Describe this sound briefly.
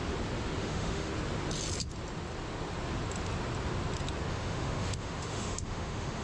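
Metallic clinks and jangles of via ferrata climbing gear (carabiners and lanyard hardware) come at irregular moments.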